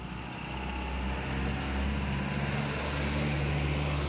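A motor vehicle's engine running steadily, growing louder over the first couple of seconds.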